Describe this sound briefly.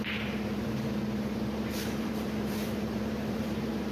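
Snooker shot: a light tap of cue tip on the cue ball.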